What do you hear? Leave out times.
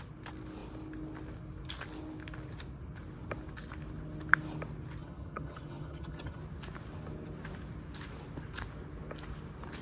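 A steady, high-pitched chorus of insects (crickets or cicadas) droning without a break.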